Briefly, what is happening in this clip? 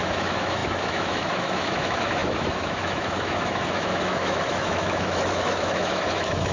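Kubota DC60 combine harvester running as it cuts lodged, flattened rice, its diesel engine and threshing machinery growing louder as it comes closer.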